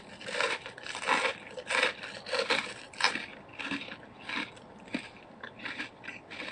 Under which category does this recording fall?
Sound effects > Human sounds and actions